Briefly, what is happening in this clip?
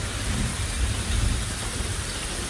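Sound-designed heavy rain: a steady hiss of downpour, with low thunder rumbles rolling in several times.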